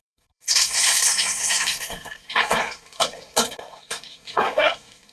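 Pork belly slices frying in hot oil in a pan. About a second in comes a loud hissing sizzle lasting a second or so, then a series of short sizzles and clatters as the slices are turned.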